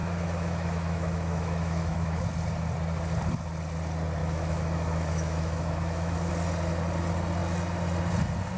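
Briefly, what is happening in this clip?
Heavy diesel engine of earthmoving machinery running steadily, its pitch lifting briefly a few times.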